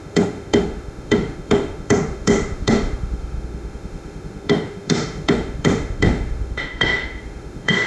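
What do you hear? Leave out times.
Hammer tapping a new grease seal into the hub of a brake rotor. A few scattered taps come first.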